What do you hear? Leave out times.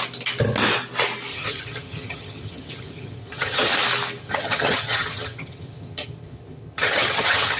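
Crinkling of a plastic bag of panko breadcrumbs as the crumbs are shaken and poured out into a bowl, in several bursts with short pauses between.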